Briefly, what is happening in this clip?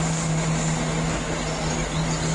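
Class 170 Turbostar diesel multiple unit running as it pulls away, a steady low engine drone.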